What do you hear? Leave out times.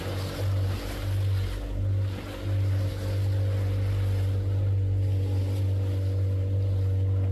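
A motorboat's engine running at a steady speed, a constant low drone, with water rushing and splashing against the hull.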